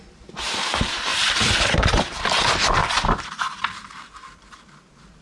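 A damp sheet of paper being peeled off a wet printing plate and handled: crackling, rustling paper that fades out about four seconds in. A sharp click comes at the very start.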